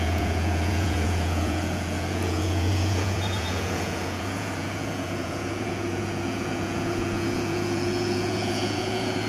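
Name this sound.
truck engine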